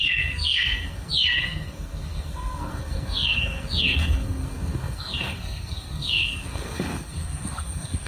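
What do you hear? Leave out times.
A bird calling.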